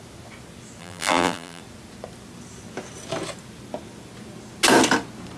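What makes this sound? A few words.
metal can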